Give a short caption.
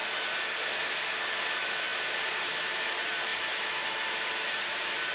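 Handheld plastic extrusion welder running steadily while it lays a weld bead along a double-V butt joint.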